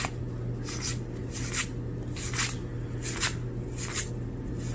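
Trading cards from a freshly opened booster pack being slid one past another: a soft swish of card on card about every 0.8 seconds, seven in all, over a faint steady low hum.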